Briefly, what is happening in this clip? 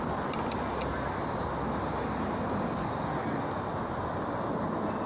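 Siemens Desiro Class 350 electric multiple unit drawing slowly into the platform: a steady rumble of wheels and traction equipment.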